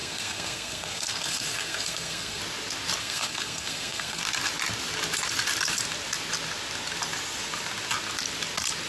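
Hands opening a cardboard-and-plastic blister pack: scattered clicks and crackles of the plastic blister and card, with a brief louder rustle about nine seconds in.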